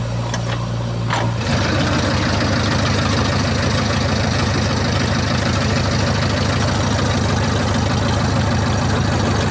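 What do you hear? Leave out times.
Heavy diesel engine running steadily at an even pitch.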